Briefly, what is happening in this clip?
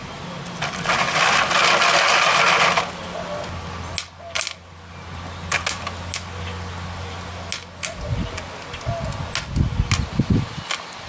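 Scattered sharp crackles and pops from a wood fire in a clay chimenea, where a tinfoil pouch of popcorn is cooking on a rod over the flames.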